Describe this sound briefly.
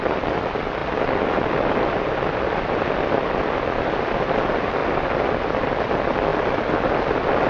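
Torrential rain pouring onto wet paving, a dense steady hiss of rain hitting the pavement.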